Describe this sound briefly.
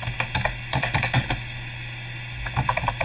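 Typing on a computer keyboard: irregular runs of keystroke clicks with short pauses between them, over a low steady hum.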